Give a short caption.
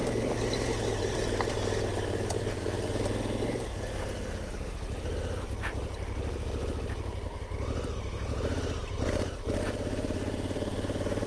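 Honda Africa Twin's parallel-twin engine running at low speed under the rider on a rough, rocky dirt track.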